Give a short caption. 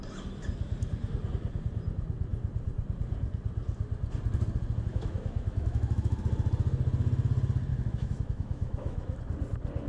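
Royal Enfield motorcycle engine running under way, with a low, fast pulsing note. It swells louder several times as the throttle opens and the revs rise.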